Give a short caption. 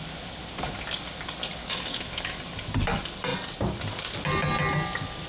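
Ring doughnuts deep-frying in a pot of very hot oil, the oil sizzling steadily, with sharp clicks of a metal spoon against the pot as the doughnuts are lifted out.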